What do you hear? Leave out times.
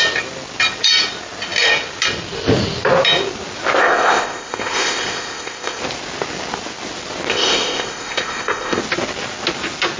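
Metal truss poles of a Dobsonian telescope being handled and fitted into its wooden mirror box.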